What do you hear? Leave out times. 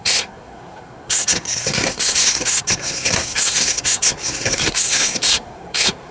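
Arduino-controlled Rubik's cube solving robot at work: its motors move the wooden arm and platform, turning and flipping the cube in a long series of short mechanical moves.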